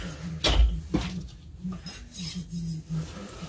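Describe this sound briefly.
Metal parts being handled at a machine vise: scattered clinks and knocks.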